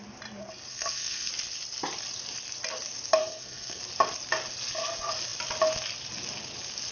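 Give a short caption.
Garlic and ginger sizzling in hot oil in a nonstick wok, with a spatula stirring and clicking against the pan.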